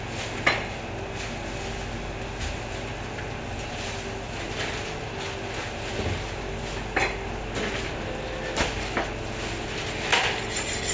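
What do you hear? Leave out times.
Butcher's knife clinking and knocking against bone and the cutting board while pork is being boned.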